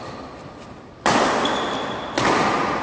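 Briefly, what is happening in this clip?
Badminton doubles rally.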